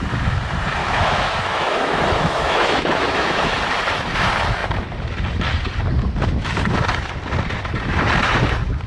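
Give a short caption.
Wind rushing over the microphone of a downhill skier, a steady low rumble, with the hiss and scrape of skis carving across groomed snow swelling up with each turn.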